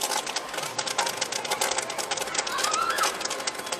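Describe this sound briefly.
Popcorn popping in the kettle of a popcorn machine: a dense, irregular crackle of many quick pops.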